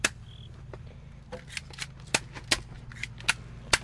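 Airsoft guns firing single shots: about ten sharp pops at an uneven pace, one near the start and the rest coming quickly in the last two and a half seconds.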